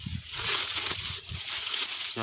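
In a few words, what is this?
rustling leaves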